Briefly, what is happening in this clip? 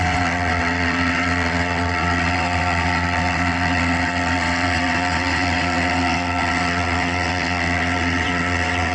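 Small engine of a backpack power sprayer running steadily, its carburetor freshly repaired, growing slightly fainter as the operator carries it away.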